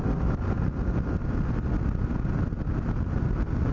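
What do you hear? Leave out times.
Yamaha FJ-09's three-cylinder engine pulling steadily in third gear at highway speed, mostly buried under heavy wind rush on the helmet-mounted microphone.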